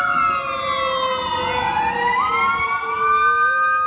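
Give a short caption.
Emergency vehicle sirens.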